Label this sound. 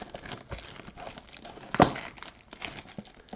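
shrink wrap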